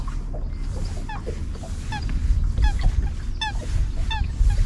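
Geese honking: a run of short, falling calls, about seven of them, growing louder from about two seconds in, over a low steady rumble.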